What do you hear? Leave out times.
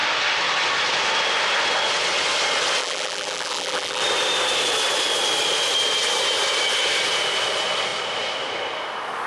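Boeing 747-400 with Rolls-Royce RB211 engines passing low overhead on landing approach.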